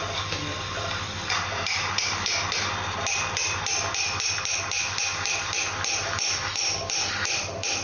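Steel surgical mallet tapping an osteotome to chisel through the dog's iliac wing bone: after a short steady hiss, a rapid, even series of light metallic taps, about three to four a second, each ringing briefly.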